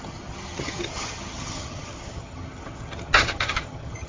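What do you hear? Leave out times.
Clinks and knocks of cookware and utensils being handled while cooking, a handful of louder strikes spread through, over a steady low background hum.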